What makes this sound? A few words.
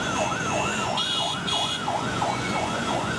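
siren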